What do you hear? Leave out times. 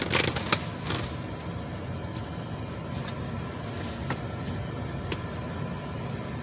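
A vehicle engine idling with a steady low rumble, heard from inside a pickup's cab.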